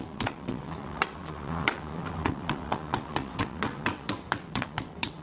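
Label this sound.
knife chopping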